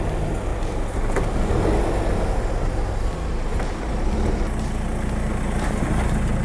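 Off-road 4x4 SUV engines running at low revs as the vehicles crawl over a rough dirt track. The steady low engine note shifts about four seconds in.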